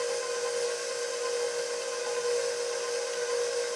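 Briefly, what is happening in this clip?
Electric stand mixer running steadily at medium-low speed, its flat beater turning cake batter: a constant motor whine, with a few faint taps.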